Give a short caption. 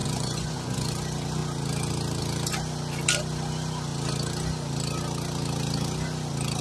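Groundhog KH14G mini excavator's engine running steadily under work as its arm and grapple pull through brush.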